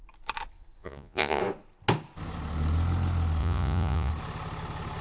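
A few sharp metal knocks and clanks. About two seconds in, a vehicle engine comes on and runs steadily with a low drone, loudest for a couple of seconds.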